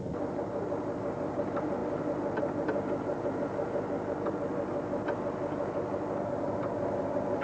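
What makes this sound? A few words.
boat engine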